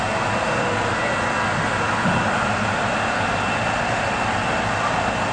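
Viscose Company No. 6, an 0-4-0 steam tank locomotive, rolling slowly across a steel girder bridge with a coach: a steady rumble with no distinct exhaust beats.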